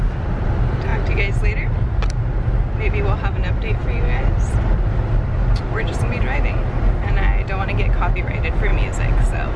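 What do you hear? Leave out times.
Steady low road and engine rumble inside a moving car's cabin, with bits of voices over it.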